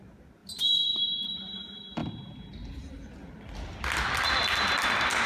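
A referee's whistle blows one long blast of about two seconds, followed by a single thud. About three and a half seconds in, shouting and clapping break out in the hall, with a second short whistle and sharp claps or ball bounces.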